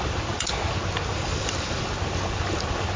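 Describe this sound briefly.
A person eating with their fingers.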